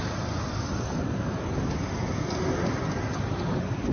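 Steady rumbling noise of road traffic, with one short knock near the end.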